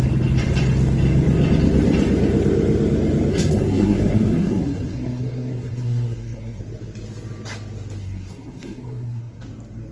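A motor vehicle engine running steadily for about five seconds, then the sound drops away to a quieter background with a few faint clicks.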